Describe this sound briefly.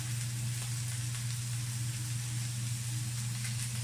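Ground pork with tomato and onion sizzling in a non-stick wok, with scattered small pops, over a steady low hum.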